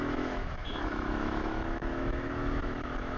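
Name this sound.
motorcycle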